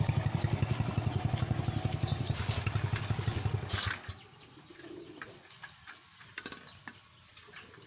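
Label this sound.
engine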